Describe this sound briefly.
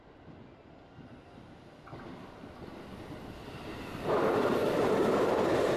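Electric train running through the station.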